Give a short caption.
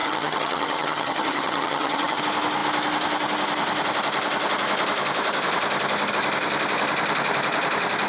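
Tajima multi-head embroidery machine stitching, its needles clattering in a rapid, steady rattle over a faint steady hum.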